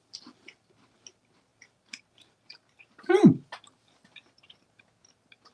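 Crispy cream wafers being chewed: scattered small, sharp crunches. A single short falling vocal 'mm' comes about three and a half seconds in.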